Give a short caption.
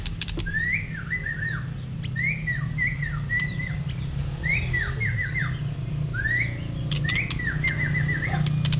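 Black-tailed white-rumped shama (murai batu) singing in its cage: runs of quick, repeated falling chirps and whistled phrases, over a steady low hum.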